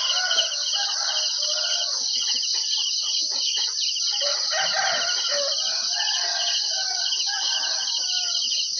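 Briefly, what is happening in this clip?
Roosters crowing again and again, several crows overlapping in places, over a steady chorus of crickets with a high, fast-pulsing trill.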